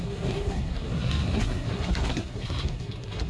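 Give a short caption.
In-cab noise of a Mitsubishi Triton pickup driven hard over a rough dirt track: a steady low rumble of engine, tyres and suspension, with occasional sharp knocks.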